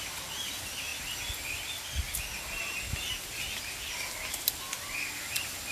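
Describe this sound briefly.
Small birds chirping steadily.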